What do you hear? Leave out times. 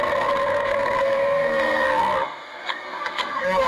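Dolphin chirping.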